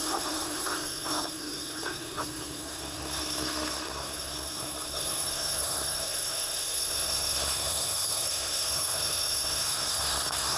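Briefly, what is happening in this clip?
Align T-Rex 500 electric RC helicopter running.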